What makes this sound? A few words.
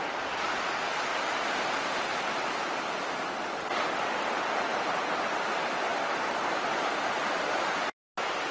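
surf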